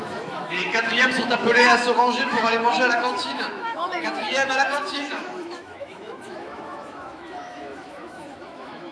Appel pour la cantine, collège de Saint-Estève, Pyrénées-Orientales, France - Appel pour la cantine
Preneur de son : Etienne